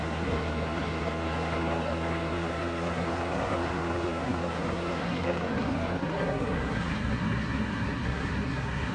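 Compact utility tractor engine running steadily as it tows a water tank wagon. Its note changes about two-thirds of the way through.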